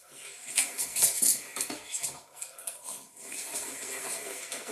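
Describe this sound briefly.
Screwdriver working at light switches in a wall switch box.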